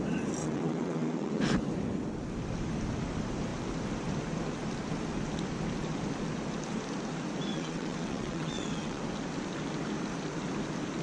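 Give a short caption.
Steady rush of flowing river water.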